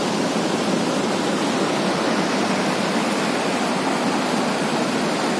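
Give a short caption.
Floodwater pouring over a weir and rushing through flooded ground.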